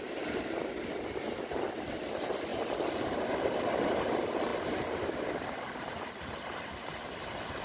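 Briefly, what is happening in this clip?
Sea surf: small waves breaking and washing up a coarse-sand beach.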